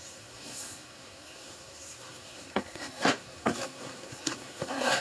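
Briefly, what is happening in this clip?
Small metal ignition parts, a points breaker plate and its cover, clinking and scraping against each other as they are handled.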